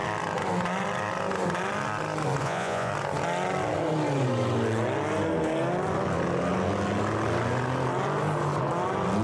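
Several demolition derby compact cars' engines revving at once, their pitch rising and falling over and over as the drivers rev and manoeuvre.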